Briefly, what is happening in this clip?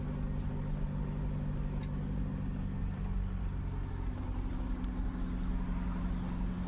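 Mahindra Jeep engine running steadily while driving, heard from inside the cab, its pitch shifting a few times as the speed changes.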